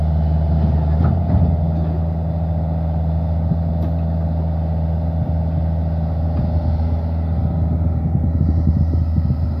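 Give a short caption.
Hitachi ZX48U mini excavator's diesel engine running steadily at work, with scattered knocks and clanks as the machine moves and digs.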